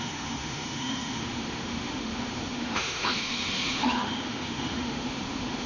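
Towel paper folding machine running with a steady hum and hiss. About three seconds in comes a loud hiss lasting about a second, ending with a short knock.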